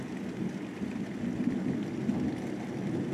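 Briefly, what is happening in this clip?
Thunder rumbling in heavy rain.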